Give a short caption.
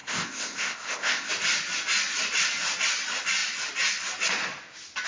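Handsaw cutting a mitre through PVC wall moulding held in a wooden mitre box.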